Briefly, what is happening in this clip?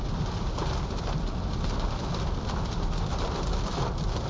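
Heavy rain drumming steadily on a car's roof and windscreen, heard from inside the cabin, with a steady low rumble underneath.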